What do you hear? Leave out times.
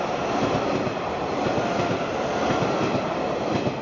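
Electric train passing close by.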